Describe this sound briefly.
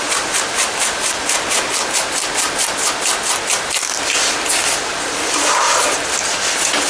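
Fine-tooth comb scraping along a dry, flaky scalp, lifting dandruff flakes.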